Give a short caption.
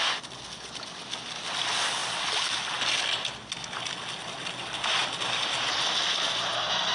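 Sea water sloshing and splashing with waves and wind, rising and falling in surges.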